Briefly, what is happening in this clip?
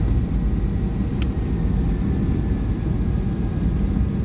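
Jet airliner cabin noise on final approach: a steady rumble of engines and airflow with faint whining engine tones that drift slightly in pitch.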